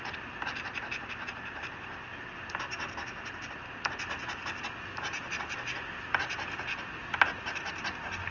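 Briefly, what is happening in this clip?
Coin scraping the scratch-off coating from a lottery ticket: a faint, continuous run of scratching strokes, with a few sharper ticks where the coin catches the card.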